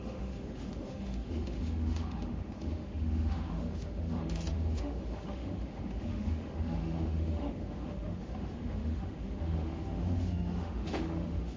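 Self-service pet ID tag engraving machine at work: a low motor hum that swells and fades unevenly as the engraving head moves, with a few light clicks.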